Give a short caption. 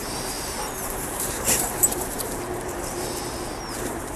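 A dog bounding and playing in deep snow.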